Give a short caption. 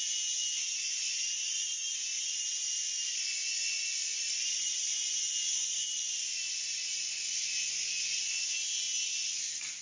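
Small indoor RC helicopter's electric motors and rotor whining at a high pitch in flight.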